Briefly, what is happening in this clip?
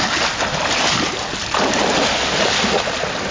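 Shallow creek water splashing and rushing as a person wades through it, feet sloshing and stepping in the water, with irregular sharper splashes.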